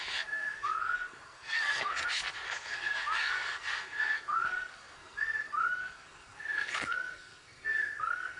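Jungle animal calls: a steady series of short, arching whistled notes alternating with a higher flat note. A few sharp clicks come about two and seven seconds in, and the calls thin out near the end.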